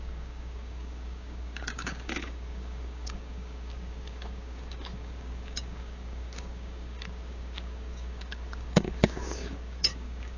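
Scattered light clicks and clinks of a metal spoon against a glass bowl as rice is stirred and scooped, with a quick cluster about one and a half seconds in and the sharpest taps near the end.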